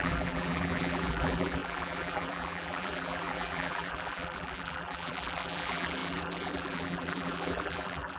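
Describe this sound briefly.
Tsunami seawater rushing and surging over flooded shoreland.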